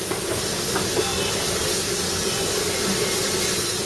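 Darjeeling Himalayan Railway narrow-gauge train running slowly, heard from aboard a coach: a steady hissing rush with a low rumble underneath.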